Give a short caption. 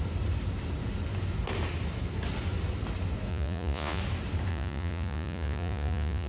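Badminton rackets striking a shuttlecock.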